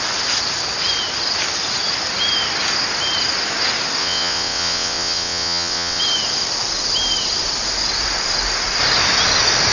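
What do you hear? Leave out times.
Meadow insects, crickets and the like, trilling steadily in even pulses.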